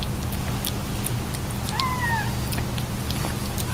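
A Bengal kitten gives one short, high meow about two seconds in, its pitch dropping slightly, over faint clicks of a kitten eating raw salmon.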